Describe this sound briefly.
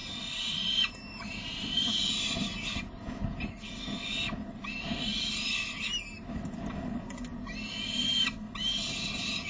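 Peregrine falcon chicks calling over and over in a nest box, begging for food while an adult feeds them.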